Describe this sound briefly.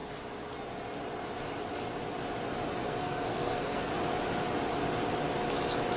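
A steady machine hum, like equipment cooling fans or air handling, with several steady tones in it.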